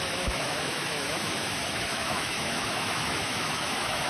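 Small waterfall spilling over a low rock ledge into a creek pool, a steady rushing of water.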